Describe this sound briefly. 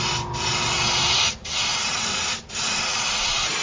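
Airbrush spraying paint in a long run of hissing passes, cut by many short pauses as the trigger is let off, with a steady hum in some stretches.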